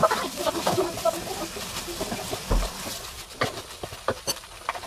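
Rice vermicelli stir-frying in a wok: a steady sizzle, with a wooden spatula scraping and tossing the noodles against the pan. Several sharp knocks come in the second half.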